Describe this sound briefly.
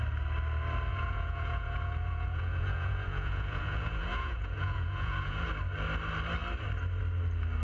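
Yamaha YXZ1000R side-by-side's three-cylinder engine running under throttle, heard from inside the open cab. Its pitch rises and falls several times as engine speed changes.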